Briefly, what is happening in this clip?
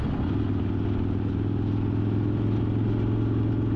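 Harley-Davidson Fat Boy's V-twin engine pulling steadily at road speed.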